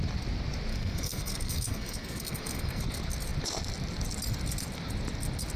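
Wind rumbling on a phone's microphone, with light metallic jingling and clicking while walking over gravel. One short falling squeak comes about halfway through.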